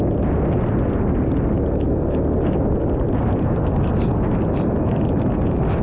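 Wind buffeting the helmet-mounted action camera of a moving motorcycle: a loud, steady rush, with scattered sharp ticks.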